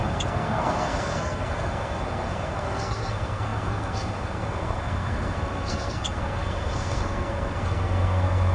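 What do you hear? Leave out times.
Small songbirds giving short, high chirps now and then.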